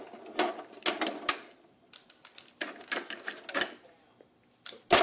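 Plastic wrestling action figures clacking and knocking against each other and the toy ring as a tackle is acted out: a run of sharp clicks and taps, with one louder hit about four and a half seconds in.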